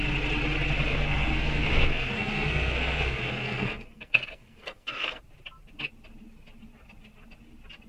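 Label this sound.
sewing machine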